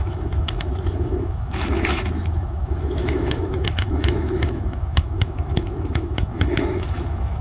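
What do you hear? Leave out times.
Knife whittling a wooden stick: faint, irregular snicks and scrapes of the blade taking off shavings.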